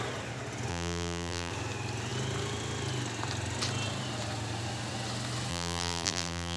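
A motor vehicle's engine running steadily as a low hum, cutting off right at the end, with a few light clicks near the end.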